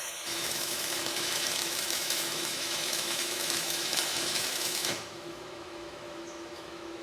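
Stick (MMA) welding arc from a 3.2 mm electrode at 120 amps on a Daesung MIG-120 SE inverter welder: steady, even arc noise that cuts off suddenly about five seconds in as the arc is broken. The arc is running stable at the machine's maximum current.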